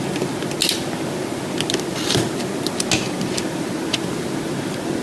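Snap-off utility knife being handled at a cardboard box: a few separate sharp clicks, a quick double click about half a second in and single clicks about two and two and a half seconds in.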